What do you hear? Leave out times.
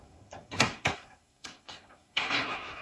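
A USB capture dongle and its cables being handled and plugged into a laptop's USB port: a run of irregular clicks and knocks.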